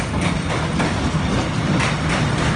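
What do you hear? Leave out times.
Passenger train coaches rolling past at close range, wheels clicking repeatedly over rail joints over a steady low hum.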